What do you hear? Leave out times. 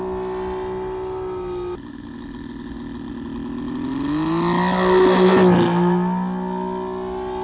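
Saito FG-33R3 three-cylinder radial engine on an RC model biplane, running steadily in flight.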